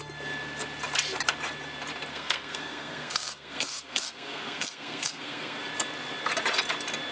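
MIG welder crackling in short, irregular bursts as it tack-welds seams on sheet metal.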